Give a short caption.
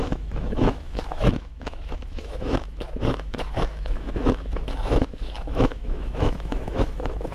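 Close-miked chewing of packed freezer frost and crushed ice.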